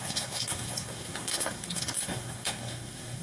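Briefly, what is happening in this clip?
Scattered light clicks and taps of chopsticks against a frying pan and dishes, irregular and spaced out, over a faint low steady hum.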